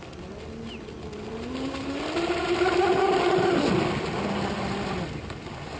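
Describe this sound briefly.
RC speedboat fitted with a GrimRacer 42x55 copper-beryllium prop, running fast across the water.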